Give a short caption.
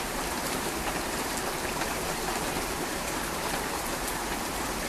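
Steady rain falling, with many sharp ticks of single drops landing close by.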